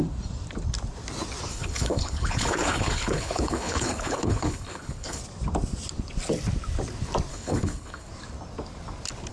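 Handling noise in a plastic fishing kayak: a low rumble of wind and water, with repeated sharp knocks and clicks as a baitcasting rod and reel are worked. The loudest knocks come about three and a half, four and a half and seven and a half seconds in.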